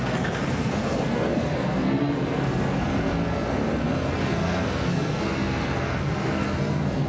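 A vehicle engine running steadily, a low even hum under a dense wash of background noise.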